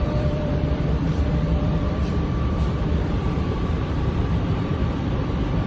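Steady low rumble inside a Helsinki metro car, with a faint high whine that comes and goes.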